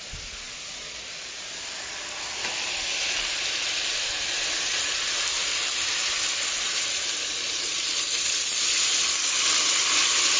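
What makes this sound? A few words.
sizzling curry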